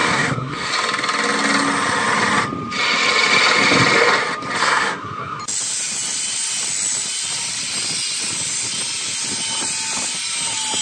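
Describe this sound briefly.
Wood lathe running while a turning tool cuts the spinning wood: a scraping, hissing cut over a steady whine, broken by several brief dropouts.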